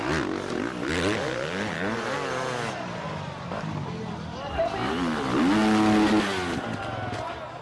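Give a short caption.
Dirt bike engines revving and blipping over and over, pitch rising and falling, across several short clips.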